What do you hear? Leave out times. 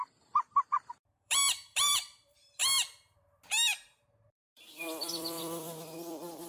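A string of short animal-call clips, one after another with silent gaps between them.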